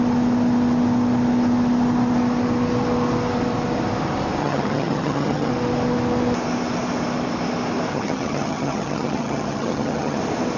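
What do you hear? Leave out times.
Tea processing machinery running steadily.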